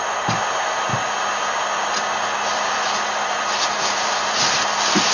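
Hyundai H 2200 Expert heat gun running steadily on its stand, its fan blowing with a faint steady hum while it heats toward its 600 °C setting. From about three and a half seconds in, irregular rustling and crinkling joins it.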